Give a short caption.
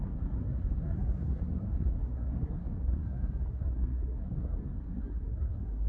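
Car cabin road noise: a steady low hum of tyres and engine on the highway.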